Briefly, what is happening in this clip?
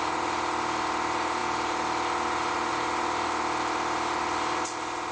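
Air compressor (29-gallon tank) running steadily while feeding an LVLP spray gun.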